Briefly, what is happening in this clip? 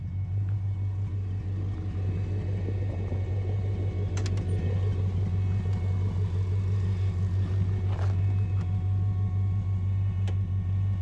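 1932 Ford Roadster's engine idling steadily, a low even note that holds without revving.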